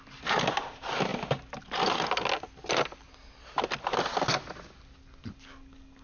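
Metal hand tools clinking and clattering in a toolbox while a hammer is dug out, in several bursts of rattling, ending in a sharp metallic clack about four and a half seconds in.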